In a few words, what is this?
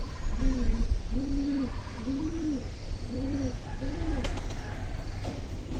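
bird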